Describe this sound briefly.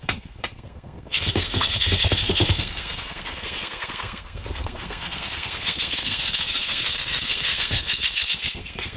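Gravel and sand being shaken through a gold-classifier screen over a bucket.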